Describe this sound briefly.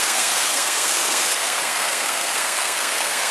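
Mountain creek rushing over rocks in white-water rapids, a loud steady rush of water.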